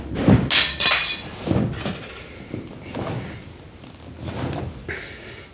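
Two sharp, glassy clinks about half a second in, a third of a second apart, with a brief ringing after each, followed by softer knocks and rustling of movement.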